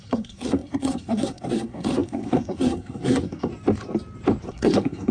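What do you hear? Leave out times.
Knife chopping onions on a wooden cutting board.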